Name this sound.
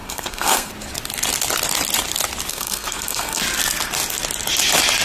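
plastic wrapper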